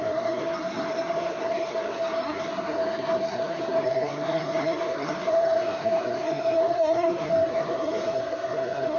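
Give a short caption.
Shark Vertex AZ2002 upright vacuum running on carpet.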